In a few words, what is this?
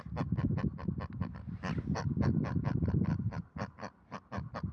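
pig grunt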